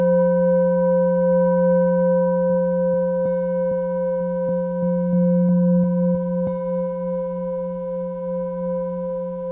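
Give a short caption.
An 18.5 cm seven-metal singing bowl ringing with a steady low hum and a higher tone over it, with fainter overtones. The ring slowly fades.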